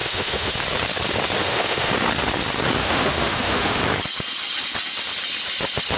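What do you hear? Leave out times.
LPG-fired mobile steam car wash machine running.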